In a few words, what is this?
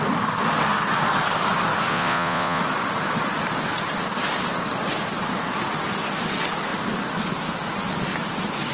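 cricket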